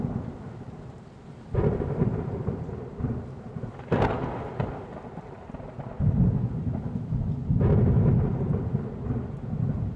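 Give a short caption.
Steady rain.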